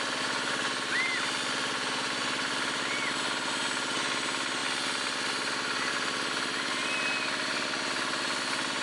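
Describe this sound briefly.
Tractor engine running steadily as it pulls a trailer of riders, with a few faint children's shouts over it.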